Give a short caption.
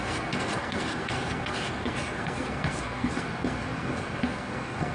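A paintbrush spreading Mod Podge on cardboard: soft scratchy strokes and small taps.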